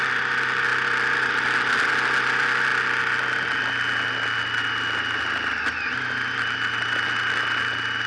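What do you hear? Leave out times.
Motorcycle engine running under way, its pitch falling and rising several times, over a steady rushing wind and road noise.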